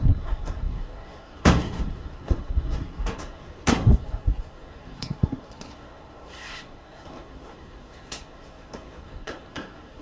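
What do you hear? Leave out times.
Handling noise: cloth rubbing and rustling on a handheld phone's microphone, with scattered clicks and knocks.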